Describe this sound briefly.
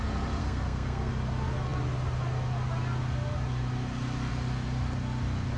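Street traffic sound: a motor vehicle engine running steadily, with people talking in the background.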